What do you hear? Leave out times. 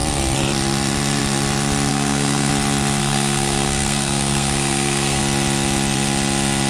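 Angle grinder cutting steel in the stump grinder's pillar bearing housing, starting and stopping in several short runs.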